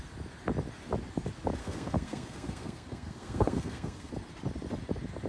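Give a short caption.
Double-deck electric suburban train rolling slowly over the station's tracks and points, its wheels clattering and thudding unevenly on the rail joints.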